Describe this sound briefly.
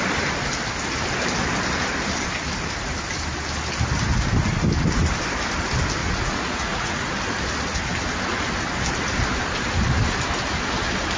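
Heavy cyclone rain pouring steadily.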